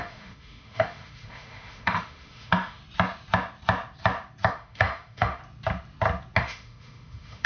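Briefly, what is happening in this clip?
Sharp kitchen knife chopping ripe papaya into sticks and cubes.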